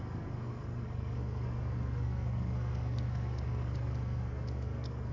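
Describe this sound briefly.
Otis holeless hydraulic elevator rising one floor, heard from inside the cab.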